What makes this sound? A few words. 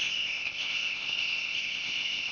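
firework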